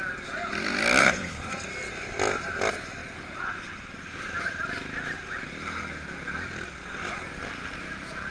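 Motocross dirt bike engine heard from onboard while racing, revving up and down under load, with the loudest burst of revs a little over half a second in.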